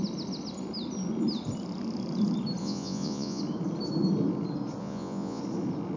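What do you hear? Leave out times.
Songbirds singing.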